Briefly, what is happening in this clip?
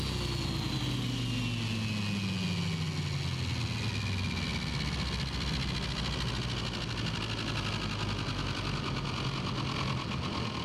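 Electric RC helicopter (Align T-Rex 500) winding down with the motor off: the rotor and drivetrain whine falls steadily in pitch.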